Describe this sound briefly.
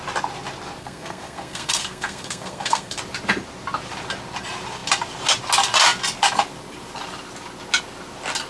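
Tinplate body of an Apollo 2000 toy robot being handled and worked with needle-nose pliers as its metal tabs are bent straight: scattered light clicks, clinks and scrapes of thin metal.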